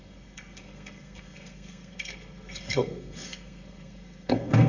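Scattered light clicks and taps, then a louder cluster of knocks about four and a half seconds in, over a faint steady low hum.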